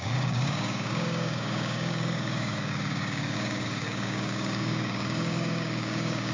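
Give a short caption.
Mega truck engine running and revving.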